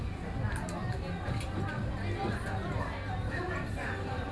Walking in the A small underground mall, Binaural recording, Zoom H6+ Soundman OKM II
Zhabei, Shanghai, China